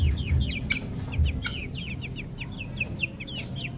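Young chickens peeping: a rapid, continuous run of short, high, falling notes, with a couple of soft clicks.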